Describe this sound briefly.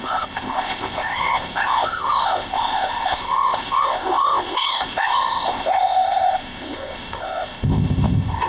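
A litter of white German Shepherd puppies whining and whimpering over one another, many short rising-and-falling cries.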